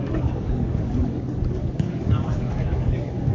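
Indistinct voices of people chatting among a crowd outdoors, with a steady low rumble underneath.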